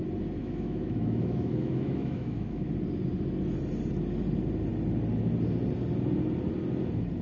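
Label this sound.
car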